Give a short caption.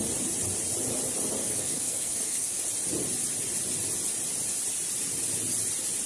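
Steady rain hiss.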